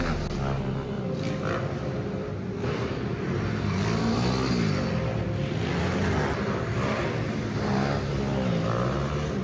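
Small four-stroke pit bike engines revving as riders go around the track, the engine note climbing and dropping several times as the throttle is opened and closed.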